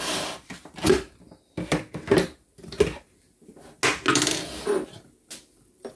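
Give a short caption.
NutriBullet blender motor running steadily under load as it purees watermelon chunks, with a low hum under a dense whir.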